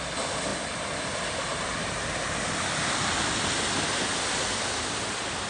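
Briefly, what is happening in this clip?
Floodwater rushing steadily, swelling louder a few times.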